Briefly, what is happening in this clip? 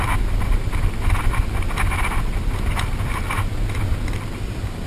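Scraping and rustling as a rock climber's body and gear brush against the rock close to a head-mounted camera, over a steady low rumble of wind and handling on the microphone.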